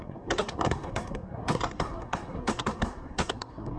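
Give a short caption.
A volley of shotgun fire from several hunters at a passing flock of geese.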